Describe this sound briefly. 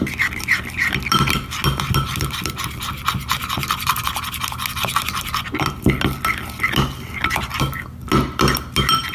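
Metal spoon stirring and beating a thick paste in a glass bowl: rapid, irregular clinks of the spoon against the glass, with the bowl ringing faintly.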